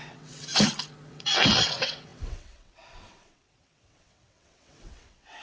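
Pained gasps and groans from a person being stabbed: three sharp vocal bursts about a second apart, the last one drawn out, then a couple of faint breaths as she sinks down.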